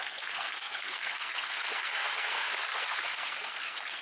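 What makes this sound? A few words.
fish splashing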